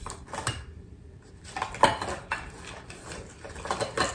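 Small items being handled and sorted: light plastic clicks and rustles at uneven intervals, a little louder about halfway through and near the end.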